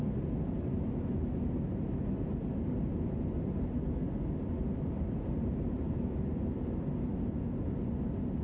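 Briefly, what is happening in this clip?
Jet engines of an Airbus A320-family airliner at takeoff thrust, heard from inside the passenger cabin during the takeoff roll: a steady, loud, low rumble.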